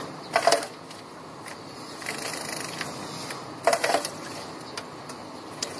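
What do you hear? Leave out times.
Java sparrow bathing in a plastic clip-on cage bath.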